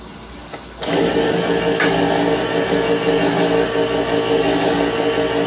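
Electric can opener running on a can of tomato sauce: a steady motor hum that starts about half a second in and cuts off suddenly with a click at the end.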